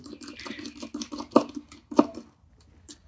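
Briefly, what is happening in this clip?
Light clicking and tapping of a small screwdriver taking two little screws out of a laptop's bracket.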